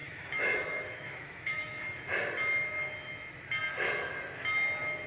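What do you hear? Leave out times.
Lionel Legacy model Nickel Plate Road 2-8-2 Mikado steam locomotive chuffing through its onboard sound system over the rolling noise of the train on the track.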